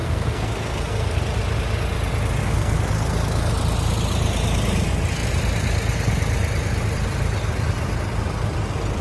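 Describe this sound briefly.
Vintage tractors, among them a blue Fordson Major, a grey Ferguson and a red Massey Ferguson, driving past one after another with their engines running in a steady low note. The pitch sweeps as each machine goes by.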